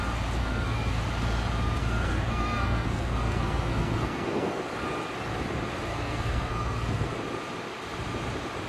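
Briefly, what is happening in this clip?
Heavy diesel dump truck engines running.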